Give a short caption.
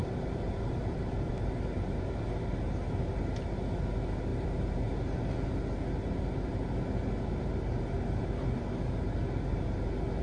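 Steady low rumble of a car idling in traffic, heard from inside the cabin.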